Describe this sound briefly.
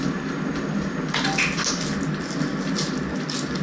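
Raw ground beef squished and pressed into a patty by hand, over faint crackling from beef patties frying in a hot skillet.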